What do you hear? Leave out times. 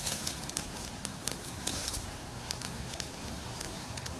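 A small kindling fire of dry sticks and shavings crackling lightly as it catches, with dry sticks rustling and snapping as they are handled and laid on it.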